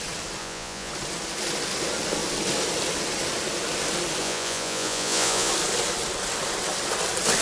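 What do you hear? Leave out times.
Small sea waves washing onto a pebble beach.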